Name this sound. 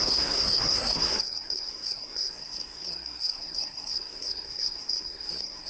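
cricket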